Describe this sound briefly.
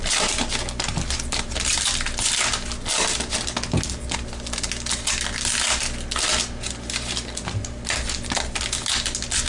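Trading card packaging crinkling and tearing as football card boxes and packs are opened by hand: an irregular run of crackles with sharp snaps now and then.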